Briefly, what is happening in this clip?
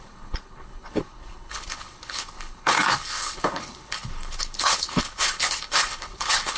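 A trading-card box is opened and its foil-wrapped pack is torn open and crinkled by hand, in irregular scratchy rustles.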